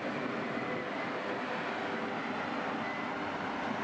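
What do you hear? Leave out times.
Ganz-MÁVAG BVmot diesel multiple unit arriving at the platform.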